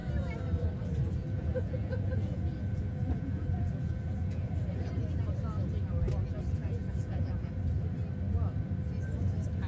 Aeroplane Cabin
Loopable recording of ambience in the cabin of an aeroplane prior to takeoff, with engine noise and voices of passengers. TUI flight from Manchester July 2018, 737 (I think). Recorded with Voice Recorder on a Samsung Galaxy S8 smartphone and edited with Adobe Audition.
airplane, cabin, people, transport